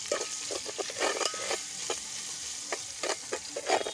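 Metal spatula stirring and scraping ginger paste and turmeric frying in hot oil in an aluminium pot. Irregular scrapes run over a steady sizzle.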